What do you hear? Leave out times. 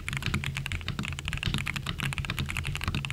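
Continuous fast typing on a KBDFans Tiger80 Lite mechanical keyboard with stock Gateron Irene switches, a polycarbonate plate, no foam and Domikey ABS keycaps: a steady stream of keystroke clicks with no pauses.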